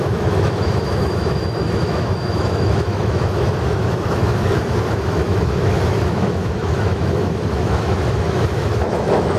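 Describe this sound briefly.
Long freight train of covered goods wagons rolling past close by: a steady heavy rumble and clatter of wheels on rail.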